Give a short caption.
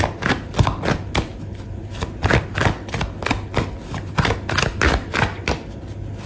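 Oracle cards being shuffled by hand: a quick, irregular run of crisp card clicks and flutters.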